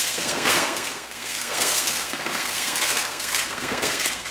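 Tortilla chips poured from their bag onto a foil-lined tray: the bag rustles and the chips clatter and crackle as they land and slide on the foil, a dense run of small crunchy clicks.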